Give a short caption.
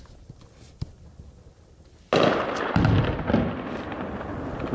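A few scattered single gunshots.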